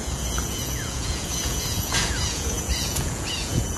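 Forest birds giving a few short chirps and quick falling calls, over a faint steady high-pitched insect drone and a low rumble.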